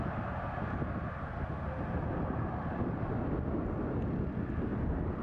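Jet aircraft engines running at the runway: a loud, steady rush of jet noise that holds without a break.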